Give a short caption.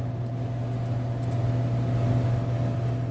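Steady low machine hum with a constant pitched drone, with a few faint ticks of a marker tip on the sheet-metal panel.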